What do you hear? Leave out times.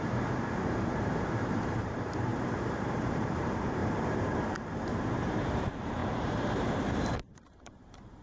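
Passenger express train pulling out, heard from a coach: a steady rumble of wheels on rails and rushing air, with a few sharp clicks from the track.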